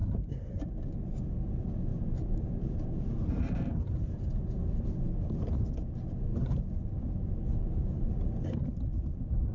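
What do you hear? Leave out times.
Scattered clicks and taps of a wrench on metal as the nut on a starter motor's cable terminal is tightened, over a steady low rumble.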